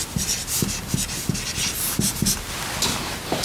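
Marker pen writing on a whiteboard: a string of short, separate strokes and taps as figures and an underline are drawn.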